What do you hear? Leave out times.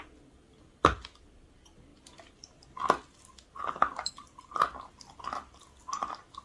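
Close-miked biting and chewing of a chalk block coated in chalk and clay.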